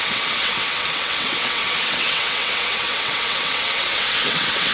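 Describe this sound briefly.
Fire engine running steadily at the scene, a constant hiss with a steady whine, as it pumps water to the hoses.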